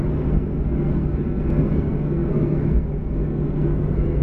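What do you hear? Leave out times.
Boeing 737-800's CFM56-7B turbofan engines at taxi idle, heard inside the cabin as a steady low drone with one constant hum.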